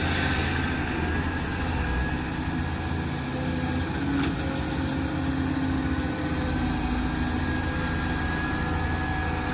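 Diesel engine of heavy earth-moving machinery running steadily at a constant speed, with a deep rumble and a faint steady whine above it.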